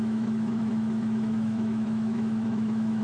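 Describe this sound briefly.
Pork pieces deep-frying in hot oil in a small saucepan, a steady sizzle with a steady low hum underneath.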